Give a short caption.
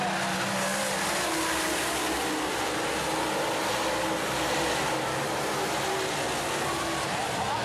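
A pack of dirt Super Late Model race cars at racing speed around the oval, their V8 engines running loud and continuous. The engine pitch rises and falls as the cars go down the straights and through the turns.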